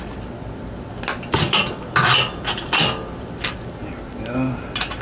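Small metal parts clinking and clattering, a washer, nut and axle hardware being handled while a wheel is fitted onto a portable generator's axle. There are about half a dozen sharp, irregular clinks, bunched in the first half.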